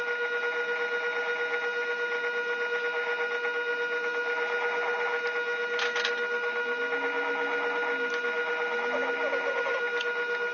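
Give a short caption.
Electric pottery wheel running at a steady speed, its motor giving a constant whir, while a loop trimming tool scrapes leather-hard clay from the foot of a bowl turning on the wheel.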